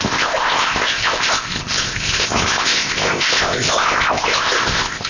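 Wet splashing and slapping from a freshly landed fish flopping at the ice-fishing hole, a busy run of short splashes and clicks.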